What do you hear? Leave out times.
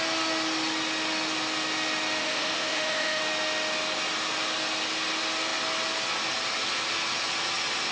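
Makita plunge router running steadily with its bit in a pine board: a constant motor whine and hiss, with a faint hum that wavers slightly in pitch.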